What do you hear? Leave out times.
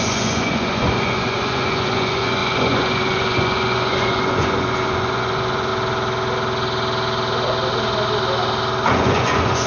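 Steady hum of running machinery and engines at a car wash, with a constant high whine over it.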